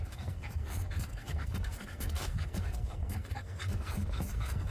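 Boston terrier panting as it walks, with irregular taps of paws and footsteps on wooden footbridge boards.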